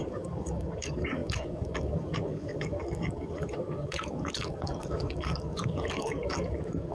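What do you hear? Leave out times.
Close-miked chewing of rice and fish curry, with wet squishing and sticky clicks from a hand mixing rice into the gravy.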